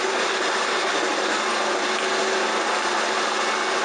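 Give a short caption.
Small electric food processor running steadily as vegetables are pushed down its feed tube and chopped.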